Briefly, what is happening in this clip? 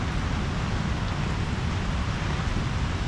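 Steady noise of a tropical storm's wind and rain, with a heavy low rumble.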